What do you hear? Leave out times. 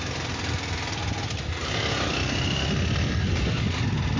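Motorcycle riding through a hairpin bend, its engine running under a loud, dense rumble of wind and road noise.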